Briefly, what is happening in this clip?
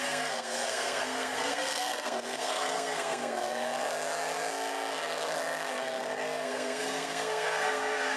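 Holden Commodore ute's V8 held at high revs through a burnout, the rear tyres spinning and squealing against the pad. The engine note sags and climbs back several times.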